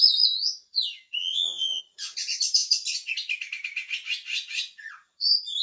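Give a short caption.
Oriental magpie-robin (kacer) singing vigorously and almost without stopping: a varied run of rapid trills, chattering strings of notes and slurred whistles, broken by only brief pauses.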